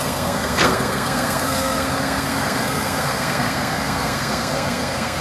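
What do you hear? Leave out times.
Hyundai 220 excavator's diesel engine running steadily under load as the machine swings and digs into the hillside.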